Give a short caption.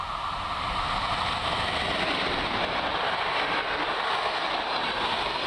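Passenger express behind a PKP EP09 electric locomotive passing at speed.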